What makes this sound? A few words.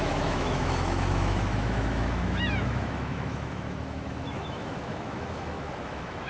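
bus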